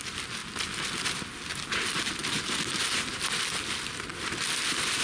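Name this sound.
leaves rustling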